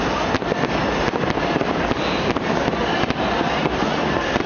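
Aerial fireworks display: a rapid, unbroken barrage of overlapping bursts and bangs.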